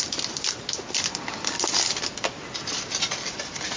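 Crinkling and rustling of the small packaging around a prism sticker as it is handled and the sticker is pulled out: irregular crackles, busiest in the first couple of seconds, then sparser.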